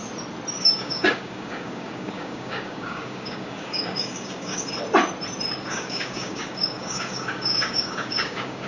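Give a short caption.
Beagle whimpering and yipping in a few short cries.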